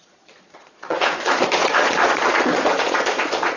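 Applause from a small group of people clapping, starting about half a second in.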